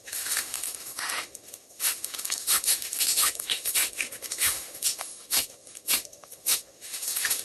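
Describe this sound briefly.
Glossy slime being squished, pressed and stretched by hand: runs of sticky clicks, pops and crackles as it is squeezed and pulled apart, with a few sharper pops and short lulls between handfuls.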